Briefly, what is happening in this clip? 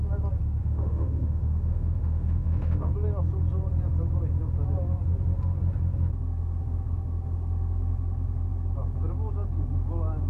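Škoda 130 rally car's rear-mounted four-cylinder engine heard from inside the cabin.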